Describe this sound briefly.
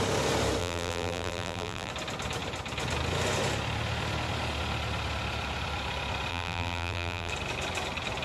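Diesel engine of a tracked rice carrier running steadily as the machine manoeuvres on its crawler tracks. It swells louder briefly a few times.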